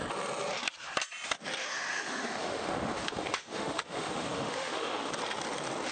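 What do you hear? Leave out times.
Polyurethane skateboard wheels rolling over rough asphalt, a steady rolling rumble, broken a few times by sudden short breaks.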